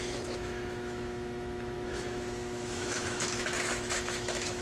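Steady low electrical hum. About three seconds in, a second or so of crinkly rustling and light clicks as things are handled on the plywood workbench.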